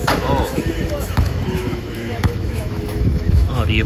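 A ball bounced three times on hard paving, three sharp smacks about a second apart, with people talking around it.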